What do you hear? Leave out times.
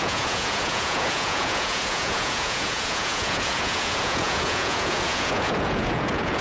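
Loud, steady wind rush on the microphone of a camera moving along a road at speed.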